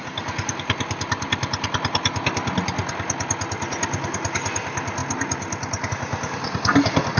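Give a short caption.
Green stationary single-cylinder diesel engine of a new concrete mixer running, with fast, evenly spaced beats.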